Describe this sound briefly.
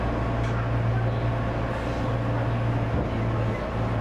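Interior of a Meitetsu electric train starting to pull slowly out of the platform: a steady low electrical hum from the train's equipment.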